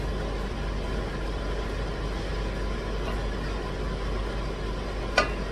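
Steady whirring noise with a low hum from a kitchen while a vegetable stew cooks on a gas hob. A single sharp clink of a cooking utensil against the pan comes about five seconds in.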